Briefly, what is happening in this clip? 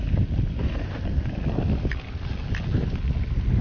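Orbea Occam mountain bike rolling fast down a dirt forest trail.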